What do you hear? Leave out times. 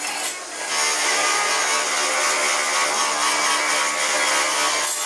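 Electric bench grinder's abrasive wheel grinding a slotted metal spatula, a steady harsh grinding hiss over the motor's running tone.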